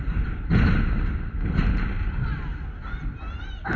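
Thuds close to the microphone, with a child's voice calling out near the end.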